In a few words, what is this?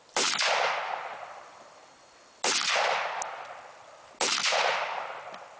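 rifle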